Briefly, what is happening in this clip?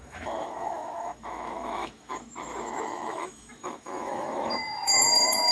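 Domestic hens calling with low clucks.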